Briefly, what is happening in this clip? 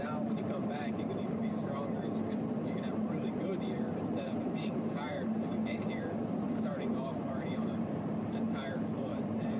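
A man talking over the steady drone of a car's engine and tyres, heard from inside the cabin while driving.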